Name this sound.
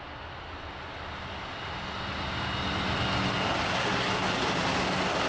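electric train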